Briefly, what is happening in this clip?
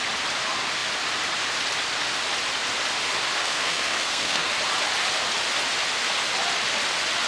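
Steady rain falling, heard as an even, unbroken hiss.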